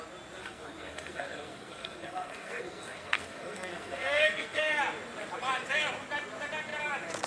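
Voices talking against a low outdoor background hum, with a few louder spoken phrases in the second half.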